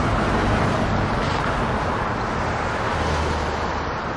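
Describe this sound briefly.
Road traffic going by: a steady rush with a low engine rumble that swells and fades several times as vehicles pass.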